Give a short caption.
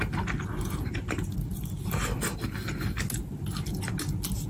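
Close-miked biting and chewing of grilled skewered food.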